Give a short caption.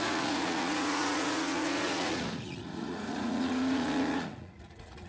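Fox-body Ford Mustang drag car with a loud, lumpy idle.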